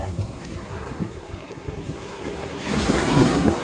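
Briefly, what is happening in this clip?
Small sea waves washing in shallow water, with wind buffeting the microphone.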